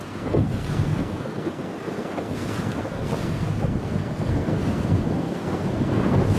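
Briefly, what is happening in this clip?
Wind buffeting the microphone over the rush and splash of choppy seawater from a small boat under way.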